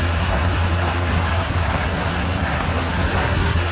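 Toyota Tundra's V8 engine idling steadily with a low, even rumble.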